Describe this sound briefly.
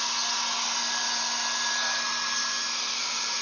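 Hair dryer running steadily with an airy hiss and a steady hum.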